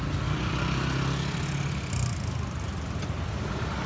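Street traffic: a motor vehicle engine running with a steady low hum, a little stronger in the first couple of seconds.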